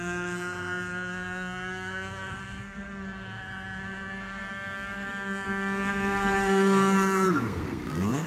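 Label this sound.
RC boat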